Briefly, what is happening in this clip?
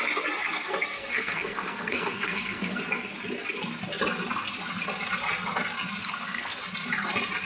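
Water splashing and churning steadily at the surface of a pond crowded with fish, with many small splashes.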